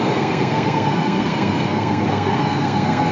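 ODEG double-deck electric multiple unit running past along the platform: a steady rolling rumble with a thin whine that sinks slightly in pitch.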